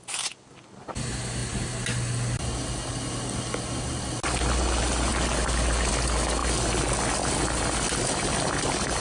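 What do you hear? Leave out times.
Water boiling in a pot on the stove as thin noodles are stirred with tongs, with light taps against the pot.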